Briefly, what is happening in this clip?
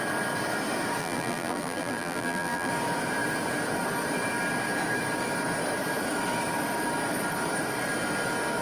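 Wood pellet mills running, with their drive motors: a steady, dense machine noise with a faint high steady hum over it.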